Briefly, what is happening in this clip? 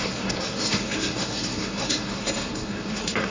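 Eating at the table: chewing and mouth clicks, with a fork tapping and scraping in a plastic bowl, heard as many short, irregular clicks.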